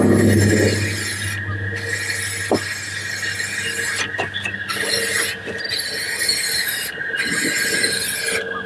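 Aerosol spray paint can hissing in repeated bursts, with short breaks each time the nozzle is let go, as it coats a metal chair. A louder low sound at the very start fades out within about a second.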